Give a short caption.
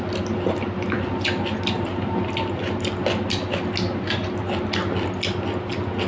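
Close-up eating sounds: wet chewing and mouth clicks while rice and dal are mixed and eaten by hand, a busy scatter of small sharp clicks and squishes. A steady low hum lies underneath.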